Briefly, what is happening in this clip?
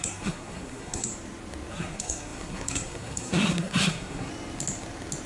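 Computer keyboard key presses and mouse-button clicks, scattered and irregular.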